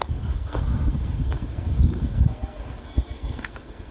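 Footsteps on a paved road with an uneven low wind rumble on the microphone, and a few short scuffs and clicks.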